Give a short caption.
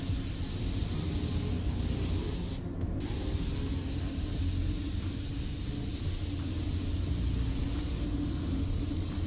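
Gravity-feed paint spray gun hissing steadily as it atomizes basecoat, with a low rumble underneath.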